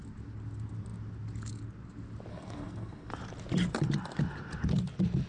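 Small rock bass flopping on the plastic floor of a kayak: after a few seconds of faint handling rustle, a quick, irregular run of knocks starts about four seconds in.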